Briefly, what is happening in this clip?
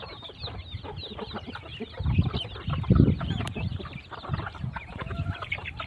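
Chickens clucking over a constant dense run of high chick peeping as a mixed flock feeds, with a few low bumps.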